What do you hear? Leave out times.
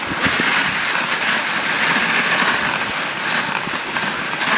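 Dog sled runners hissing and scraping steadily over packed snow as a husky team pulls the sled along at a slow pace.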